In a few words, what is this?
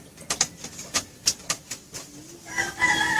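rooster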